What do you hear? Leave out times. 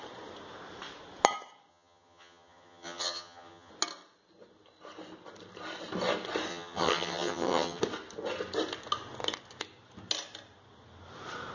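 Metal ladle scraping and clinking against an aluminium cooking pot as a thick milky mixture is stirred, with a few sharp knocks of metal on metal.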